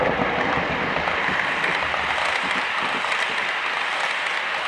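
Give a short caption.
Model electric train with a long string of low-floor wagons carrying model lorries running past close by, wheels clicking steadily over the rail joints.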